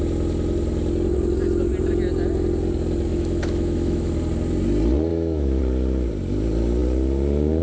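Kawasaki Ninja 1000's inline-four, breathing through an Austin Racing aftermarket dual exhaust, running steadily at low revs as the bike pulls away. About four and a half seconds in it revs up sharply, dips back, then climbs again near the end.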